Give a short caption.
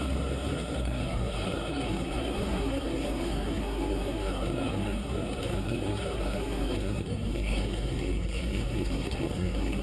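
Falcon XP ultralight aircraft's engine running steadily in flight.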